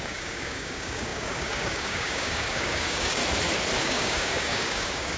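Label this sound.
ocean waves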